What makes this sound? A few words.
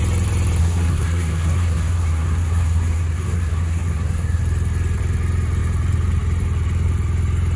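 motorcycle engine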